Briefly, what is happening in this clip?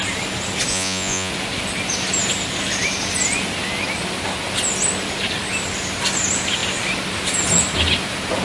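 Black-capped chickadees calling, a busy run of short high chirps and chick-a-dee calls. Faint steady low hum underneath.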